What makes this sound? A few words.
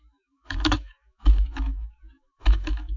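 keyboard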